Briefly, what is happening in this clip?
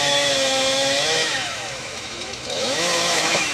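Chainsaw running and revving up and down in two stretches.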